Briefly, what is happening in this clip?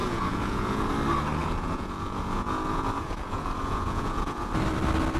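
Suzuki single-cylinder four-stroke motorcycle engine running on the road, with wind rushing over the microphone.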